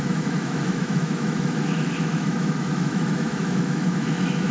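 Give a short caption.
Steady rushing noise of wind and water around a paddled kayak.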